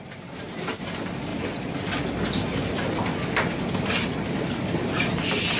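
Caged birds in a bird shop: a short rising chirp about half a second in and a few faint chirps or clicks, over a steady background of birds. A brief high hiss comes near the end.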